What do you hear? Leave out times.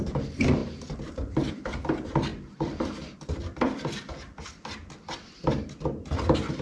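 Wooden paint stir stick knocking and scraping inside a plastic cup while two-part flotation foam is mixed fast.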